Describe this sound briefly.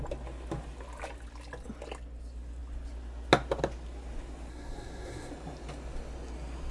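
Pot of water on the boil, bubbling and popping faintly over a steady low hum.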